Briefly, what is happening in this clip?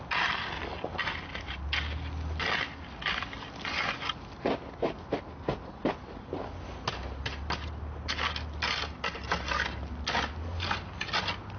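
A rake scraping and dragging through crushed gravel, stones rattling and grinding, in quick repeated strokes.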